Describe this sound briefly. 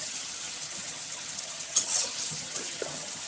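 Sliced onions sizzling in hot oil in a metal karahi, with a spatula scraping and tapping against the pan at irregular intervals as they are stirred.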